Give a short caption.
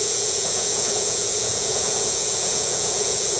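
Live-steam model of a Bavarian S 2/6 locomotive.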